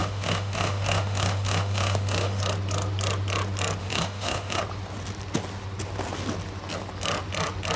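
Hand trigger spray bottle pumped rapidly onto socks and boots, about three to four short squirts a second, each a quick click and spritz. The spraying stops for a couple of seconds past the middle and starts again near the end.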